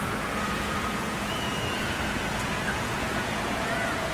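Steady rushing and spattering of water in an indoor water park pool, with faint voices calling out twice over it.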